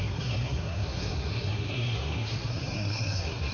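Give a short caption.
Spring woodland birdsong.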